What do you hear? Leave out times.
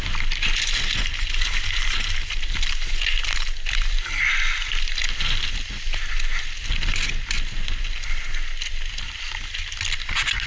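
Mountain bike rolling down rock slabs and loose rocky trail.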